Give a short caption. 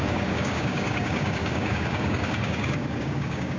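Glass bangle-making machine running steadily.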